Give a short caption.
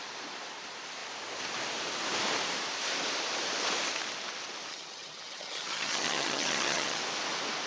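Ocean surf: small waves breaking and washing up a sandy beach.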